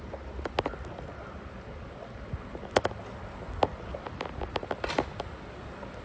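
Bicycle rolling along a concrete street: a low steady rumble of tyres and wind, broken by scattered sharp clicks and rattles, with a quick run of them about four and a half seconds in.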